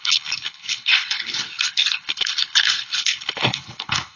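A sheet of origami paper being folded and creased by hand, making a quick series of crisp crinkles and rustles.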